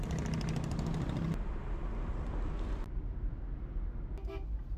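Small car's 796 cc engine running with road rumble, and a vehicle horn sounding steadily for about the first second and a half before cutting off. A short pitched toot comes near the end.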